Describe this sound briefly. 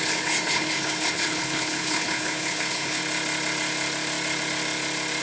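Microcosm M1 double-acting marine model steam engine running fast with its throttle wide open on about 10 pounds of steam pressure: a steady mechanical running sound with a hiss of steam.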